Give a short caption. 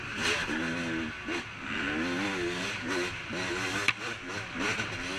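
Dirt bike engine, heard from the rider's helmet, revving up and falling back again and again as the throttle is worked through the gears on a trail. A single sharp knock comes late on.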